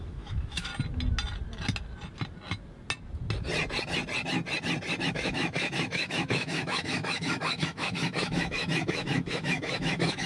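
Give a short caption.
Hand file rasped rapidly back and forth across a forged metal blade's edge in quick, even strokes.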